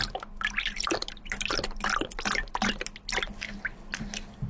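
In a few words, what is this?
brush in water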